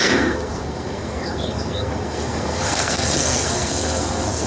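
A feeder rod swishing as it is cast, a brief hiss at the start. Then quiet riverside ambience with a few faint bird chirps and a single click about three seconds in.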